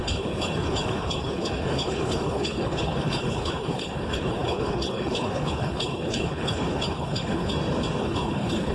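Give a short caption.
Freight train cars rolling past at steady speed, steel wheels running on the rails with a continuous rumble and clatter. Over it runs a fast, evenly repeating high-pitched ringing.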